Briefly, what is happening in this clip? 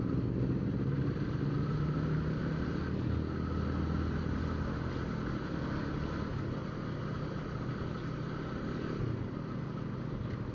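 Yamaha Vixion single-cylinder four-stroke motorcycle engine running while riding, heard from on the bike with road and wind noise.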